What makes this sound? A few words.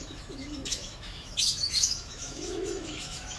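pigeon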